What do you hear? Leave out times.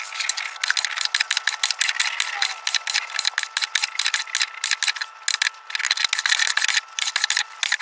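Small wooden Japanese hand plane (kanna) cutting along the edge of a board in quick, repeated short strokes, a crisp scraping and rasping.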